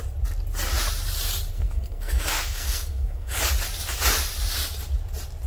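Footsteps crunching through dry fallen leaves, a step about every second.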